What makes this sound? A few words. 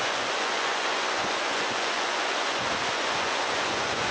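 water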